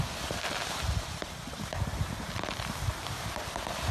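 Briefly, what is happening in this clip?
Fireworks going off: about fifteen irregular sharp pops and cracks.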